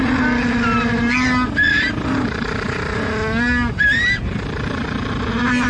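African penguins braying in their donkey-like ecstatic display call: one long, steady bray, then several shorter brays that rise and fall in pitch.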